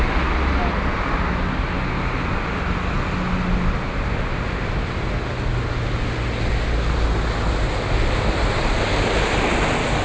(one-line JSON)
{"title": "Zhongyang Rd., Ji'an Township - walking on the Road", "date": "2014-02-24 10:48:00", "description": "walking on the Road, Environmental sounds, Traffic Sound\nBinaural recordings\nZoom H4n+ Soundman OKM II", "latitude": "23.99", "longitude": "121.59", "timezone": "Asia/Taipei"}